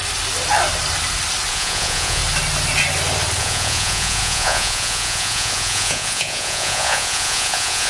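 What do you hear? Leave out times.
Boiled black chickpeas sizzling in a tomato-onion masala in a nonstick frying pan, with a steady frying hiss. A steel spoon scrapes and clicks against the pan as they are stirred now and then.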